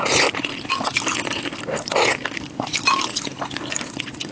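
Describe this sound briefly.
Close-miked mukbang eating sounds: a person chewing and biting into Indian curry with rice, with many irregular wet mouth clicks and smacks.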